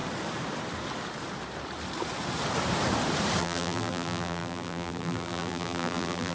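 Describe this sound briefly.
Ocean surf.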